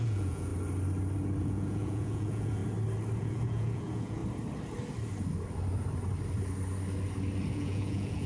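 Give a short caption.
Mazda 626's four-cylinder engine accelerating hard, heard from inside the cabin with the windows down.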